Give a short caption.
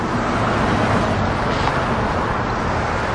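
Steady road traffic noise.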